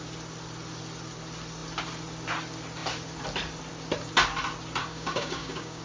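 Scattered knocks and clatter of kitchen things being handled, starting about one and a half seconds in, with the sharpest knock near the middle, over a steady low appliance hum.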